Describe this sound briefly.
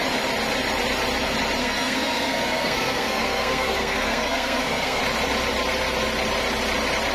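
Large log band sawmill running, a continuous machine drone at a steady pitch and level with a faint whine above it.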